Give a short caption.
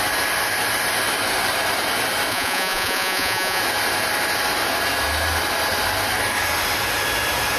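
Panasonic handheld hair dryer blowing steadily.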